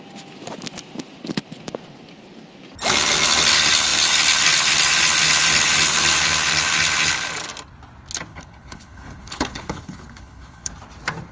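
Power impact gun running for about four and a half seconds on a small bolt, starting about two and a half seconds in and cutting off. Light clinks and knocks of tools and parts are heard before and after it.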